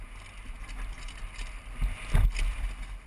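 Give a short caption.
Downhill mountain bike descent heard from a helmet-mounted camera: a constant rushing rumble of wind on the microphone.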